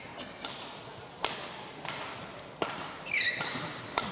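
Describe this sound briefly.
Badminton rally.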